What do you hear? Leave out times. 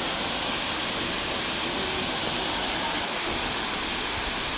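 Steady hissing rush of water, even and unbroken.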